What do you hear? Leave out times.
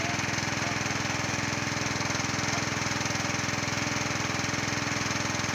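Small portable engine-driven water pump (WP30) running steadily, drawing water from a well.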